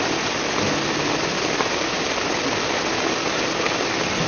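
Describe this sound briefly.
Heavy rain pouring down onto a paved road, a steady even hiss.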